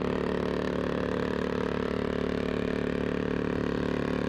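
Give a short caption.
UH-1Y Venom helicopter's twin turboshaft engines and rotor running steadily, heard from on board at the door-gun position.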